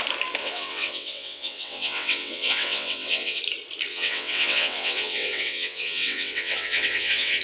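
Raw chicken pieces sizzling and crackling in hot ghee in a steel pot, at the start of frying.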